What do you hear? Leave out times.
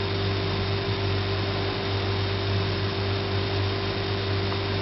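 Steady low electrical hum with an even hiss over it, unchanging throughout.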